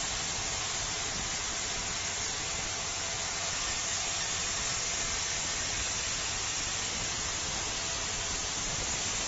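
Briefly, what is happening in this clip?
Large sawmill band saw running and ripping dry sengon (Falcataria/Albizia) slabs into boards. The blade makes a loud, steady, high-pitched rushing noise through the wood.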